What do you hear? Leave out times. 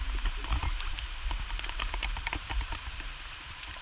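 Irregular taps and clicks over a steady low rumble.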